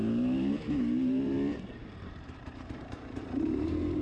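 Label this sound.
dirt bike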